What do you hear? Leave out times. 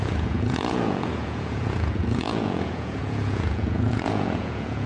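Honda Today's single-cylinder four-stroke motorcycle engine idling steadily while warming up after its first cold start of the day.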